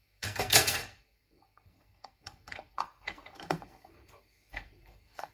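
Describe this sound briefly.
Plastic parts of a Philips Senseo coffee pod machine clicking and knocking as the pod holder is handled and taken out of the brewing chamber.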